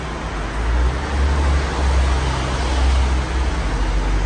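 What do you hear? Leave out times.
Casablanca Four Seasons III ceiling fan running.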